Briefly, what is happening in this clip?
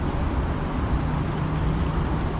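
Steady outdoor background noise by a stream, a low rushing haze, with several bursts of a rapid, high, pulsing trill.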